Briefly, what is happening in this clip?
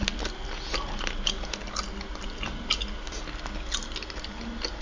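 A person chewing a moist strawberry, apple and chocolate-chip muffin, with wet smacks and small clicks of the mouth coming at irregular intervals.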